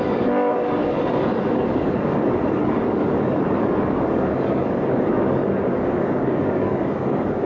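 A train running, heard as a steady rumbling noise. A horn note sounds over it and stops about a second in.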